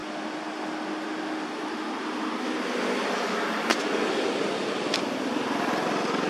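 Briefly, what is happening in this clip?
A passing motor vehicle.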